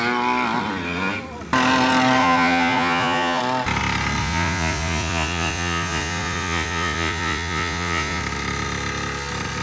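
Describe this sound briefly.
Large-scale gas-powered RC monster truck's small two-stroke engine revving up and down as the truck is driven, its pitch rising and falling again and again. The sound comes in several stretches with abrupt cuts between them.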